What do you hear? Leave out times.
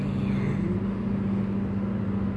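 A steady low mechanical hum, even in level throughout, with a few faint clicks.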